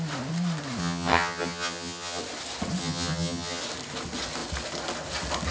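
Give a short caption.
Metallic deco mesh rustling and crinkling with many small crackles as it is bunched and pushed into a wreath's twist ties.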